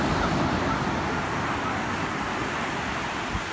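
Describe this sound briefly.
Ocean surf washing up a shore of dark sand and pebbles.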